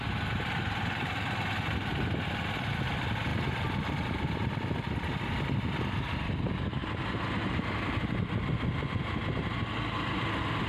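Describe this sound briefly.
Two-wheeler's small engine running steadily under way, mixed with a constant rush of wind and road noise on the microphone.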